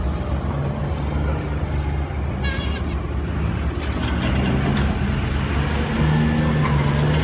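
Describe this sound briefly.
Heavy diesel equipment working.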